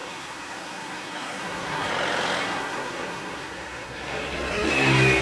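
Car sounds: a soft whoosh swells and fades about one and a half to two and a half seconds in, then a steady engine hum builds and grows louder near the end.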